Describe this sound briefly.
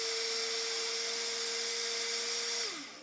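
Countertop blender running on water, cilantro, onion and serrano peppers, pureeing them into a green sauce.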